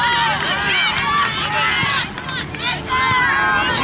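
Indistinct voices of soccer players and spectators calling out during play, several short overlapping shouts with no clear words.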